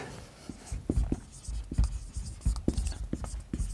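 Marker pen writing on a whiteboard: a run of short, irregular strokes and taps, a few a second, as a word is written out.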